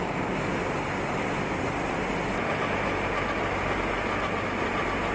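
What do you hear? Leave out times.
Steady din of cotton-mill yarn spinning and winding machinery running, a dense even rush of noise with a low hum.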